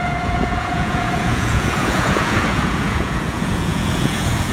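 Motorcycle engine of a sidecar tricycle running steadily on the move, with a dense low rumble of engine and road noise. A steady tone sounds for the first second and a half. A rushing noise swells and fades about two to three seconds in.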